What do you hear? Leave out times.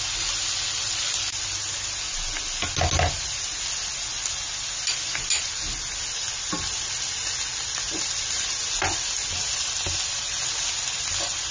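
Chopped leeks sizzling in olive oil in a granite-coated pan.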